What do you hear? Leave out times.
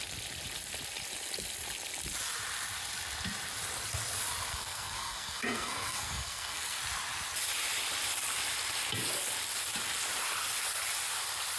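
Meat sizzling as it fries in hot fat in a cast-iron pot over a wood fire.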